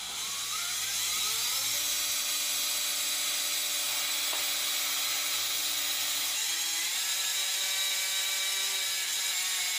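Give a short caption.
Surgical power tool driving a self-tapping locking head screw through the bone plate into a plastic bone model.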